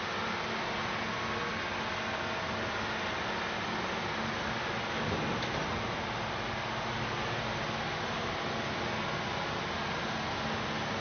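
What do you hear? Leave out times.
Hot tube rolling mill machinery running.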